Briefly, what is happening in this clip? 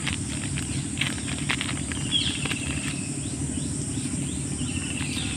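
Outdoor ambience: a steady high insect drone.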